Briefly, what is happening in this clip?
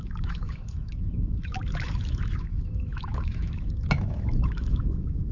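Kayak paddle strokes.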